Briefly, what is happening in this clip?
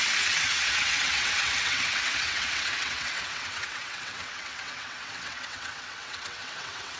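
Märklin HO model train running on metal M-track: the E424 electric locomotive's motor and the passenger cars' wheels make a steady rattling hiss.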